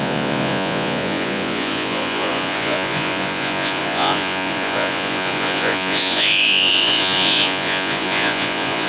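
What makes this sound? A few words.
aircraft cabin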